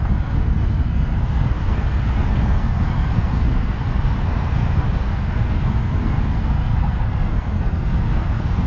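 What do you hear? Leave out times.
Steady, loud wind rush buffeting the camera microphone while riding a 2022 Honda Grom, a 125 cc single-cylinder motorcycle, with its running noise mixed under the wind. It is steady throughout, with no clear change in engine speed.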